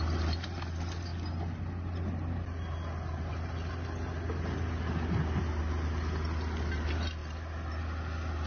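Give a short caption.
Heavy diesel engine of a bulldozer working, a steady low drone with the clatter and noise of the machine over it. The engine note drops a step a few times as the load changes.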